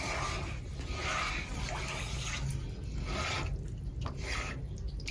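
Spoon stirring a runny mix of cornflour, sugar and water in a pan: faint liquid swishing, with a couple of light clicks near the end.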